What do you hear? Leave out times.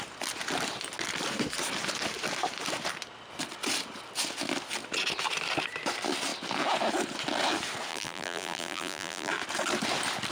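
Lowepro Classified 200 AW nylon camera bag being handled and turned over.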